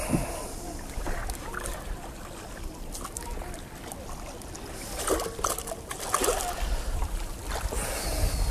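Low wind rumble on the microphone, with a few faint splashes as a hooked sea bass is drawn through the shallows, about five and six and a half seconds in.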